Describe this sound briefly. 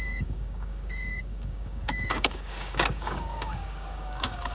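Inside a car: a steady low engine hum, three short beeps.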